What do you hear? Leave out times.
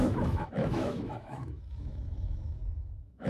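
The MGM lion's roar from the Metro-Goldwyn-Mayer studio logo: two loud roars back to back, a quieter low growl.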